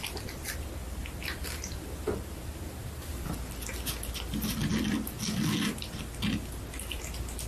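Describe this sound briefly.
A cat biting into and chewing watermelon flesh, in irregular bouts of bites with short pauses between.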